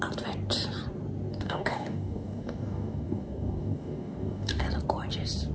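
Soft breathy mouth sounds close to the microphone: a few short puffs of breath over a low, steady room hum.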